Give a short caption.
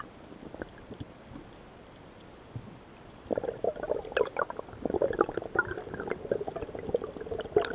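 Underwater gurgling and bubbling, heard through a camera housing as a freediver swims up toward the surface.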